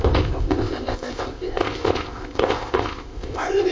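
People talking, with a few sharp cracks, the loudest about a quarter of a second in, over a low rumble.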